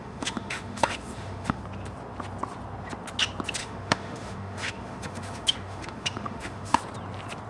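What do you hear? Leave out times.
Tennis balls struck by rackets and bouncing on a hard court in a fed hitting drill.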